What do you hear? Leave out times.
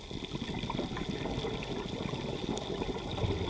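Muffled underwater rushing and hiss of seawater picked up by a diver's camera.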